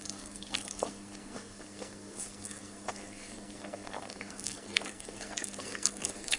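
Close-up chewing and eating sounds of a person eating rice and curry by hand: irregular small clicks and crunches from the mouth, over a steady low hum.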